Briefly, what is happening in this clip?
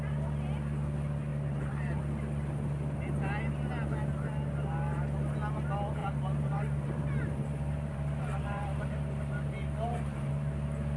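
Steady drone of a motorized outrigger boat's (bangka's) engine running at a constant speed under way. Scattered passenger chatter sits over it.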